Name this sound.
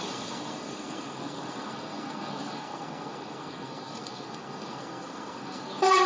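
bus horn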